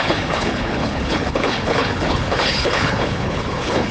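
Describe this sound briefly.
Freight wagons of a long train rolling past close by: a steady rumble of steel wheels on rail with clickety-clack over the rail joints. Short high wheel squeals come through now and then.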